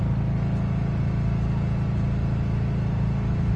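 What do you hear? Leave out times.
Heavy pickup truck's engine running steadily while towing a loaded gooseneck trailer.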